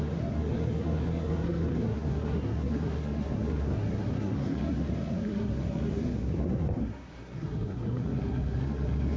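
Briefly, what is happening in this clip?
A motor vehicle's engine running, its pitch rising and falling at times.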